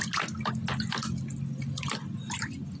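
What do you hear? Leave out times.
A hand swishing and splashing in a plastic basin of soapy water while washing a toy figure.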